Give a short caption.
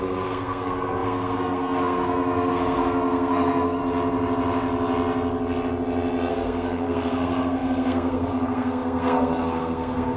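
The two DLE 111cc twin-cylinder gasoline engines of a giant-scale twin-engine radio-control model, turning three-bladed propellers, drone steadily in flight, the pitch drifting slowly up and down as the model passes.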